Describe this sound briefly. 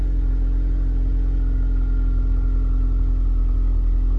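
Ford Focus RS Mk3's 2.3-litre turbocharged four-cylinder idling steadily through its stock exhaust after a cold start.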